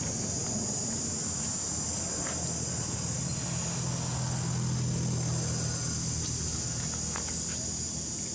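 A steady, high-pitched drone of insects, with a low motor hum underneath that swells in the middle and fades again. A few faint light clicks are scattered through it.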